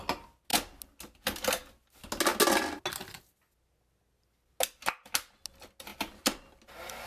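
Clicks, knocks and clatter of a Nespresso Vertuo coffee machine being handled, its lid, a capsule and a glass set in place, in two runs with a pause between. About six and a half seconds in, the machine starts its brewing cycle with a steady whirring hum.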